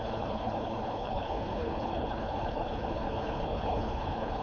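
Electric fan running, a steady hum.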